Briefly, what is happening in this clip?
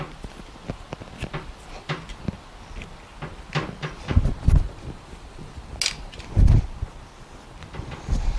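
Scattered metallic clicks and knocks as a motorcycle rear shock absorber is compressed by hand and worked onto its mounting stud on the frame.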